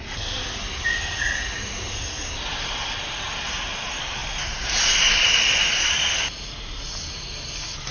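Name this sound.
aerosol spray can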